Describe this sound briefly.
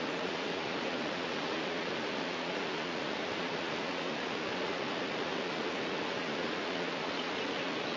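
Rushing water of a high, fast-flowing river, a steady even roar.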